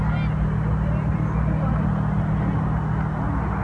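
A water bird calling a few times in quick succession near the start, over a steady low rumble.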